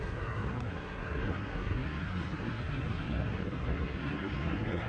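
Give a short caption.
Wind rushing over the microphone and road noise from an electric scooter under way, a Kaabo Mantis Pro SE, steady throughout.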